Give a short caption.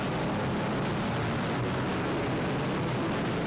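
Motor vehicle engines running continuously at a steady loud level, their pitch wavering up and down slightly, under a constant noisy wash of sound.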